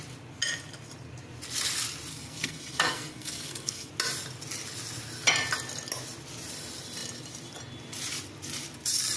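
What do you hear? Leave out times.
Steel spoon scraping and clinking against a stainless steel bowl while wet, syrup-soaked boondi is spooned and slid out onto a ceramic plate.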